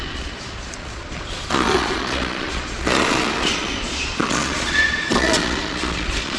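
Tennis ball struck by rackets and bouncing on an indoor hard court during a rally, a few sharp pops with the loudest about five seconds in, echoing in a large hall. Two short high squeaks, of tennis shoes on the court, come near the end.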